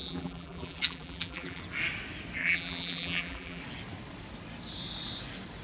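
A bird calling three times in short, high, held calls about half a second long, with a couple of sharp clicks about a second in.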